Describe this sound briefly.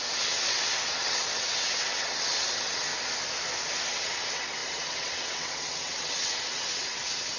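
VH-60 Night Hawk (Marine One) helicopter running on the ground, its twin turboshaft engines and turning main rotor making a steady, loud hissing whine.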